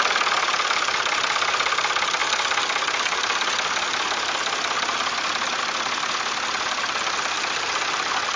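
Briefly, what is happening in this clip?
Vintage farm tractor engine running steadily while ploughing.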